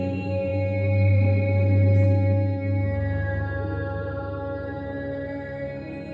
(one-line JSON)
{"title": "Bohicon, Bénin - village souterrain d'Agongointo-Zoungoudo", "date": "2016-11-08 13:33:00", "description": "concert dans le village souterrain d'agogointo", "latitude": "7.18", "longitude": "2.07", "altitude": "165", "timezone": "GMT+1"}